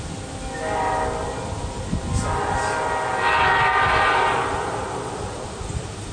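Nathan Airchime P5 five-chime locomotive air horn sounding its chord in two swells, the second and louder one about three seconds in, with the chord carrying on faintly between them.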